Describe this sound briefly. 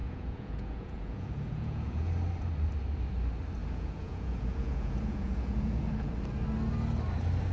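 A motor vehicle engine running.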